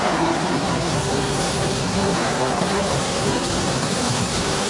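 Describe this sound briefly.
Steady hum and noise of running machinery in a factory hall, with a constant mid-pitched drone and no distinct strikes or drilling.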